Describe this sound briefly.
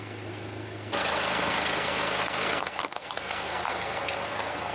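A car's tyre rolling onto plastic toy trucks and crushing them, with several dense bursts of cracking and snapping plastic. Between the bursts the car's engine hums steadily at idle, and the sound changes abruptly several times.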